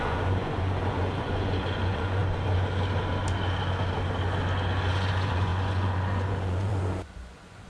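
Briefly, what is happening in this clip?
Steam locomotive C61 20 running past with its train.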